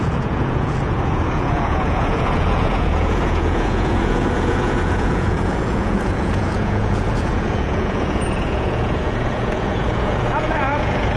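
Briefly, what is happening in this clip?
Road traffic.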